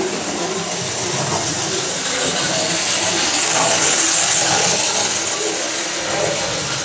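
Model railway train running on the layout's track, a steady rushing hiss of motor and wheels that swells to its loudest about three and a half seconds in, then eases off.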